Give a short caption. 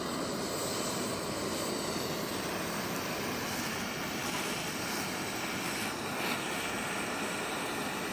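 Handheld butane kitchen blowtorch.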